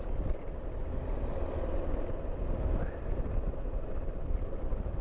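BMW motorcycle under way at a steady cruise: a continuous low rumble of engine and wind.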